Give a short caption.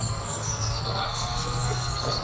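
Birds chirping in the background, many short falling high notes, over a steady low hum.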